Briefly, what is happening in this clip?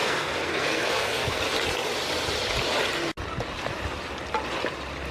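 Chicken curry sizzling steadily in an aluminium pot over a charcoal fire.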